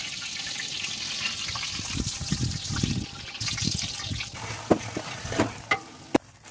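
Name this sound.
oil pouring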